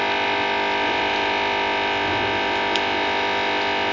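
Steady electrical buzz, a mains-type hum with many overtones, running evenly under the scene, with one faint click about three seconds in. The oil being poured into the pan makes no sound that stands out above the hum.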